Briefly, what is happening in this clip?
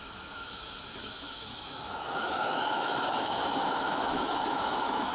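A 16mm-scale live-steam garden railway train running past: a steady hiss with the rolling of small wheels on the rails.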